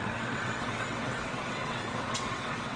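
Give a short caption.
Steady whirring of a toy train layout in operation, with a low electrical hum under it, from trains and motor-driven accessories such as the Ferris wheel running.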